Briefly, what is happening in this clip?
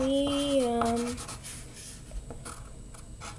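Pencil writing on a sheet of paper on a hard tabletop: short scratchy strokes as letters are written.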